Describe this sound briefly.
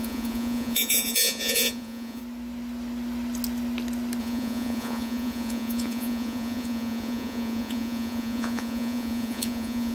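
A steady low electrical hum at one pitch.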